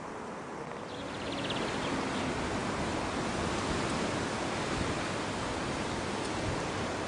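Steady rushing noise of wind outdoors, growing louder about a second in, with a brief faint run of rapid ticking soon after.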